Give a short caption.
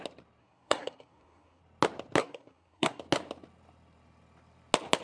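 About nine pistol shots in quick groups of two and three, each sharp crack trailing a short echo.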